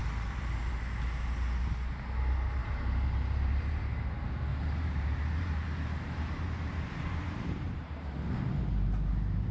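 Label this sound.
vehicle engine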